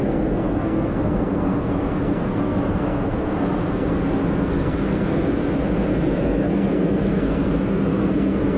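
Cargo ship's engine-room machinery and ventilation fans running: a steady, unbroken drone with a constant low hum at a couple of fixed pitches.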